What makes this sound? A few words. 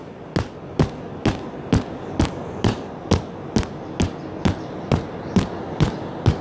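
knocking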